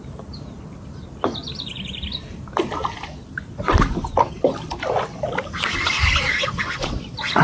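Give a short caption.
Birds chirping in short, repeated calls.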